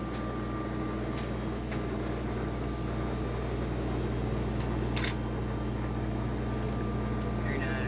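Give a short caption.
Steady hum of the space station's cabin ventilation fans and equipment, several fixed tones over a low rumble.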